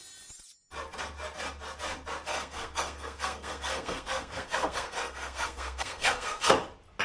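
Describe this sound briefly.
Saw cutting softwood timber in several separate spells of quick, even back-and-forth strokes.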